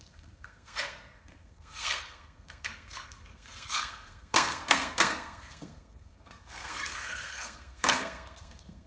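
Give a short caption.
Steel filling knives scraping wall filler.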